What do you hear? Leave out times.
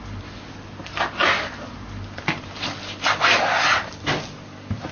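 Kitchen food-preparation sounds: scattered knocks and clatter of a cleaver and utensils on a table and board, over a faint low hum.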